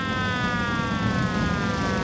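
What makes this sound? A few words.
blower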